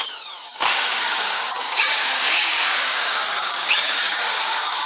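Black & Decker TM650 electric drill switched on: a short blip of the motor, then it runs steadily at full speed, with two sharp clicks in the middle. It spins freely with no locking of the chuck, the built-up dirt that had been jamming it now cleaned out.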